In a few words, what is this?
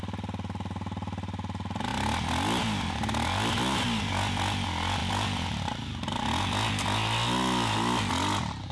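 motorcycle engine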